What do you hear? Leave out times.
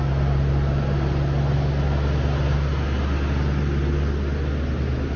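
JR East Kiya E195 rail-transport diesel train pulling past at low speed.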